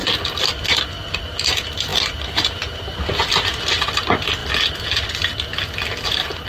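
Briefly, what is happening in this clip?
Plastic packaging wrap crinkling and rustling as a utility knife cuts and picks into a tightly wrapped parcel.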